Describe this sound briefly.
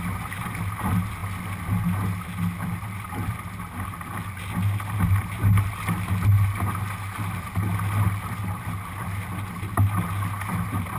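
Steady low wind buffeting on the microphone mixed with water rushing along the hull of a Lightning sailboat sailing upwind, rising and falling with gusts.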